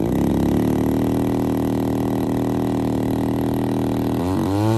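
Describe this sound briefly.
55cc two-stroke gasoline engine of a large RC model plane running on the ground.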